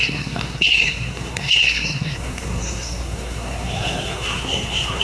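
Birds calling: three loud, short chirps about a second apart, then a fainter, fast run of repeated notes from about four seconds in.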